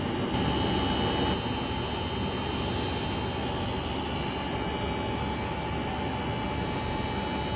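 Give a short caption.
Double-layer blown film extrusion machine running: a steady mechanical din from its blower and motors, with a steady high whine over it.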